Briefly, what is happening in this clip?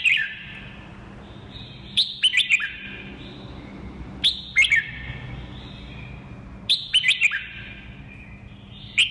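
Red-whiskered bulbul singing.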